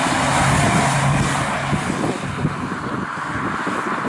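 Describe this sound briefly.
Regularity-rally car driving past close by.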